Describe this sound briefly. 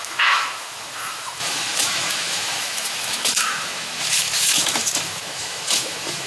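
Thin wooden poles knocking and clicking as they are handled and set into the ground.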